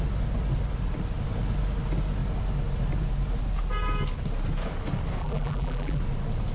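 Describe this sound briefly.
Car driving through heavy rain: a steady low rumble of engine and road noise under a hiss of rain.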